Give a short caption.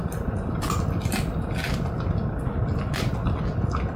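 Jindo-mix dog chewing a hard treat.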